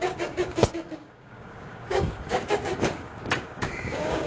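Young goat kids bleating in three wavering, quavering calls, with a sharp knock or two among them.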